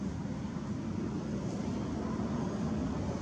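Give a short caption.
Steady low outdoor background rumble.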